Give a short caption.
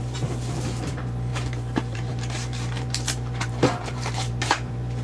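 Scattered light clicks and taps of a trading-card box and its cardboard packaging being handled as it is opened, over a steady low electrical hum.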